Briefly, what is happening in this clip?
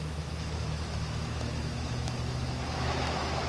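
Chevrolet Silverado 3500HD pickup engine idling steadily with a low, even hum.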